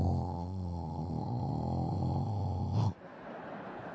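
A man imitating a loud snore into a microphone: one long, low snore of about three seconds that cuts off suddenly, followed by a quieter wash of audience laughter.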